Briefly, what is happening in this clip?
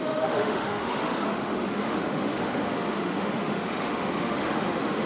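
Car assembly-line machinery: a steady industrial din from robots and conveyors, with a few sharp clanks.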